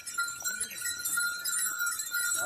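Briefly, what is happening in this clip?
A herd of Pahadi hill goats bleating again and again as they walk, with small collar bells clinking, over a steady high-pitched drone.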